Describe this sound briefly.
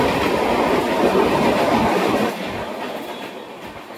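Mumbai suburban local EMU train arriving at a platform.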